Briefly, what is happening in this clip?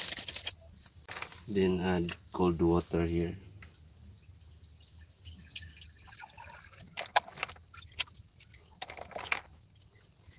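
Aluminium foil crinkling and rustling in three long bursts as it is wrapped and pressed around a glass distillation flask and condenser.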